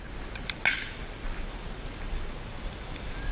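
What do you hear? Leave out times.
A volley of shotgun shots at flushed pheasants.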